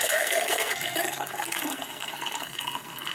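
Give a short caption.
Lemonade poured from a paper fountain-drink cup into a glass beer mug, splashing as the mug fills.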